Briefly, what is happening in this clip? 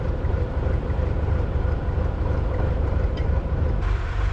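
Diesel engine of an excavator running steadily close by, with even firing pulses and a strong low rumble.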